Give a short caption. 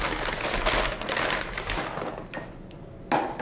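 Brown paper bag and a plastic snack bag crinkling and rustling as they are handled and items are pulled out. It comes in two irregular spells.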